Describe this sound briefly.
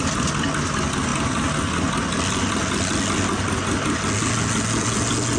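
Farm tractor engine running steadily under load as it pulls a weight-transfer sled down the track.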